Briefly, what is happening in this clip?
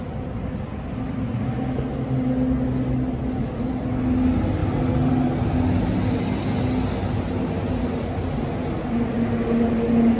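Two city buses driving past close by in turn, engines running with a steady hum that grows louder as they near.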